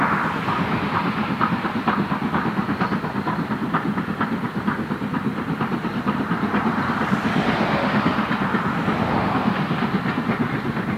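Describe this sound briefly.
Steam tank locomotive passing with its train: the steady run of the engine's exhaust and the rumble and clatter of wheels on the track, swelling in loudness several times.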